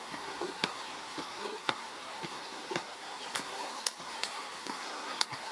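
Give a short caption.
Burning charcoal in a clay forge crackling, with irregular sharp pops over a steady hiss.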